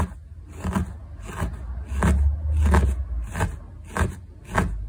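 Gauge 32 felting needle stabbed repeatedly through green carded wool into a buckwheat-hull-filled felting pad, a soft crunch with each stab, about two a second. The crunch is the needle's barbs catching and agitating the wool fibres as they mat together.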